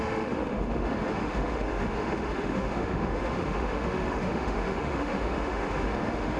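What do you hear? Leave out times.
Dirt-track race car engine running hard at racing speed, heard loud from inside the cockpit.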